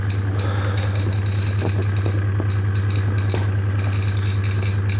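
Geiger counter of a radiation survey meter clicking rapidly and irregularly, held close to a cat that is still radioactive after I-131 radioiodine treatment. Under the clicks runs a steady low hum.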